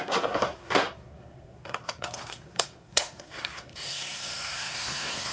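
A few sharp plastic clicks as the Minolta Freedom Zoom 140EX 35mm compact film camera is handled, then about three and a half seconds in its small internal motor starts up and whirs steadily with a high whine.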